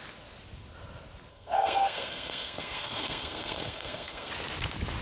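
Footsteps and clothing rustling through tall dry grass, with a brief squeak about two seconds in and a single sharp click near the end.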